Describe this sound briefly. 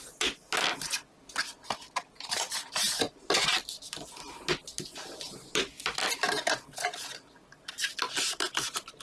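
Card stock being folded along its score lines and creased with a bone folder, making irregular crackles, clicks and scrapes.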